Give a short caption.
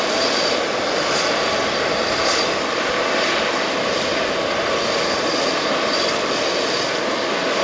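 Medical helicopter's turbine engines running steadily while it sits on the ground: a constant high whine over an even rushing noise.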